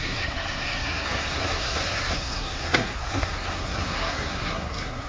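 Radio-controlled short course trucks running on a dirt track: a steady hiss of motors and tyres over a low rumble, with one sharp click about three seconds in.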